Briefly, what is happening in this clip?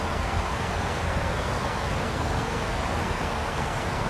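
Steady rushing noise, even throughout, with no distinct events: outdoor background noise on the microphone.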